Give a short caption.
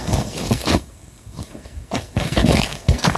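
Footsteps crunching in snow, in irregular bouts of short crunches with brief pauses between them.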